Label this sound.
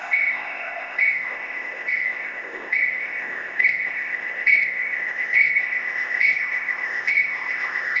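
locomotive bell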